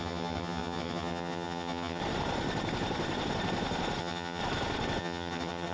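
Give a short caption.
Boeing CH-47F Chinook tandem-rotor helicopter running at full power on the ground.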